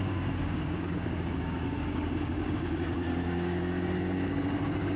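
Yamaha YZF 1000cc inline-four motorcycle engine running steadily at road speed, heard from the rider's helmet camera. The engine note climbs a little near the end as the bike picks up.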